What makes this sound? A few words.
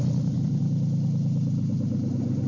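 car engine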